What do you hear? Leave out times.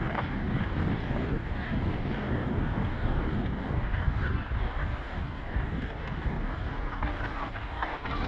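Wind buffeting a GoPro's microphone as a mountain bike rides fast down a dirt singletrack, with scattered knocks and rattles from the bike and tyres over bumps.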